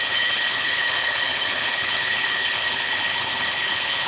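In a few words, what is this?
drill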